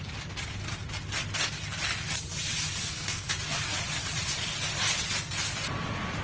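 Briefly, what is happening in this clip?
Paper and aluminium foil crinkling and rustling in dense, irregular crackles as they are folded by hand around a cut of meat, over a steady low hum.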